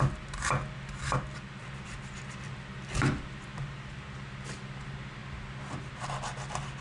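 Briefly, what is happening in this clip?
Chef's knife chopping bell pepper and cabbage on a wooden cutting board. A few scattered knife strikes come first.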